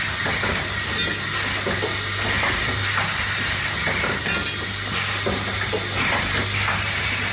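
Automatic hose clamp making machine running: a steady low hum under continual irregular metallic clicking and clattering of its mechanism, with hissing.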